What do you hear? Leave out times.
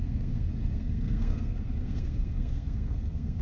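Steady low rumble of a car driving along the highway, tyre and engine noise heard from inside the vehicle.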